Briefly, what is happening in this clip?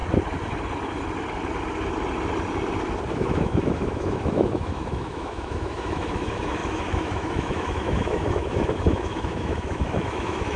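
Paccar MX-13 diesel engine of a 2019 Peterbilt 389 idling steadily.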